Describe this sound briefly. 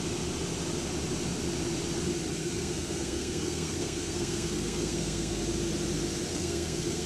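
Inside the upper deck of a moving double-decker bus: the engine and drivetrain hum steadily under road noise.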